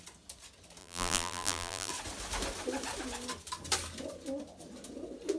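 Racing pigeon cocks cooing in the loft: several low, wavering coos in the second half. A few knocks and scuffles about a second in.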